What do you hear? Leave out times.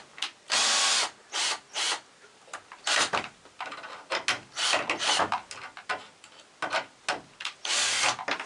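Cordless drill-driver run in short, repeated bursts into pallet wood.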